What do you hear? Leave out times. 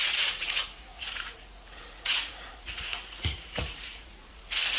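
Aluminium foil lining a baking tray crinkling and rustling in short, irregular bursts as raw marinated chicken pieces are laid onto it, with a few sharp clicks.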